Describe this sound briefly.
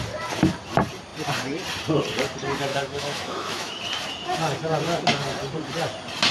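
Wood being cut and handled by hand.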